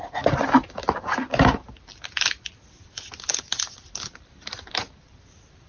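Thin clear plastic sleeve crinkling and rustling as it is worked off a pair of metal-framed sunglasses. The crackling is dense at first, loudest a little under two seconds in, then thins to scattered crinkles that stop about five seconds in.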